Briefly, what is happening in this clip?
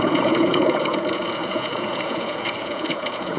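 Underwater sound of a scuba diver breathing through a regulator.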